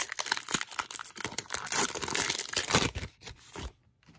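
Wrapper of an NBA Hoops trading card pack being torn open and crinkled by hand, a dense crackling that stops about three and a half seconds in. A few faint clicks follow.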